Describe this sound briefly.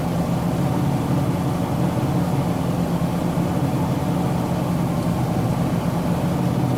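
Steady road drone inside a car cruising on the highway.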